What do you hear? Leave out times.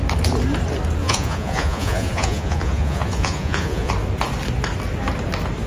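Shod hooves of a King's Guard cavalry horse clip-clopping on stone paving as it steps about and turns, a string of sharp, irregular strikes. Crowd chatter runs underneath.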